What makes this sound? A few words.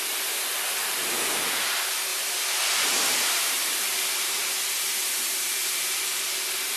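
hiss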